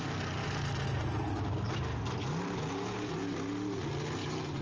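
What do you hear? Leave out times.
Lifted mud truck's engine revving hard and repeatedly.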